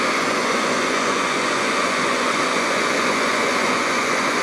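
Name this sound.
hair dryer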